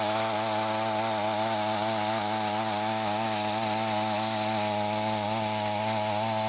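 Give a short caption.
Small petrol engine of a CY50 mini tiller running steadily under load as its four rotary blades till soil and weeds, its pitch wavering slightly as the load shifts.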